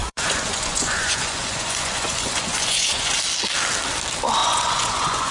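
A drawn-out high animal call near the end, rising briefly and then held for about a second, with a shorter falling call about a second in. Scattered light clicks and crackles sound between the calls.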